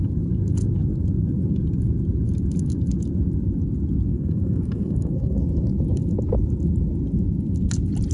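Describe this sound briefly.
Steady low rumble, with a few brief splashes and clicks as a hand gropes among rocks in shallow seawater.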